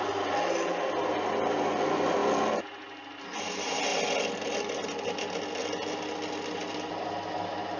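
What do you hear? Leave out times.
Mini lathe running with its motor hum and a steady gear whine.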